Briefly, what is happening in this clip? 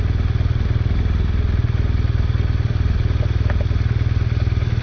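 BMW R1200GS Adventure motorcycle riding on a dirt road: its water-cooled boxer-twin engine running under a steady loud rumble.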